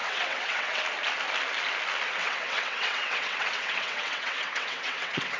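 Audience applauding, easing off a little near the end.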